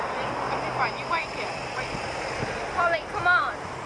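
Road traffic noise from a car passing on an open road, with short bits of people's voices over it.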